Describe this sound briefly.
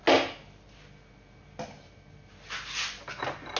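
A wooden spatula and a metal spoon scraping thick barley porridge out of a cooking pot into a bowl.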